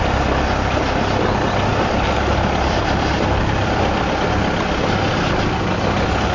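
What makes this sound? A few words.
car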